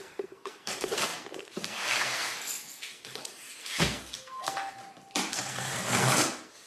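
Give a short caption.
Cardboard shipping boxes being opened by hand: several rustling, tearing bursts of cardboard and packing tape.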